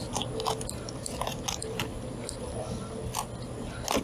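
Fillet knife crunching and clicking in short, irregular crackles as it cuts along a sheepshead's bones, freeing the fillet. The loudest crunch comes near the end.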